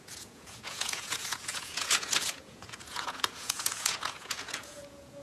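Thin Bible pages rustling and crinkling as they are handled and turned, a quiet run of short crackles from about half a second in until near the end.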